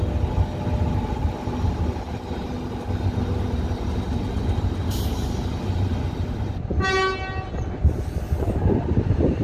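Electric suburban train standing at the platform with a steady low hum, a short burst of hiss about four and a half seconds in, then one short horn toot about six and a half seconds in, the loudest sound, followed by a thump and low rumbling.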